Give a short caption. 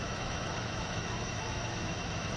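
Dynamic balancing machine spinning a ship's main-engine auxiliary blower impeller on its test run: a steady mechanical hum with several held tones.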